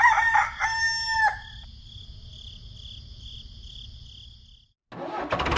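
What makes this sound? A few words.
rooster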